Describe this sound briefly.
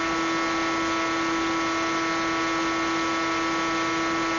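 Electric motor and propeller of a Skywalker FPV plane running at steady cruise throttle, a steady hum over wind hiss.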